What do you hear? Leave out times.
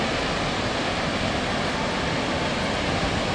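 Loud, steady rushing noise with no clear pitch, unchanging throughout.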